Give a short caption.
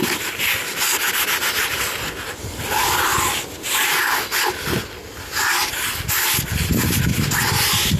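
Rag rubbed back and forth in quick strokes along a wooden drawer runner, working in wax so the drawer slides freely.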